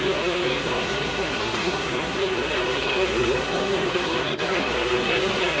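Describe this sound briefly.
Airbus A380's jet engines running at taxi idle: a steady whine over a continuous rush.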